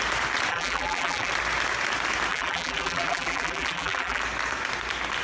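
Audience applauding: many hands clapping in a dense, steady patter, with a few sharper claps close by. The applause thins slightly near the end.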